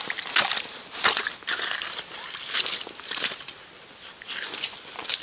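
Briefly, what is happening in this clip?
Steel ice chisel striking and chipping the ice of a fishing hole.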